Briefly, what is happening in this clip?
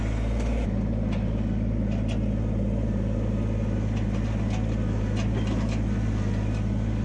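Kubota compact tractor's diesel engine, freshly started, running steadily.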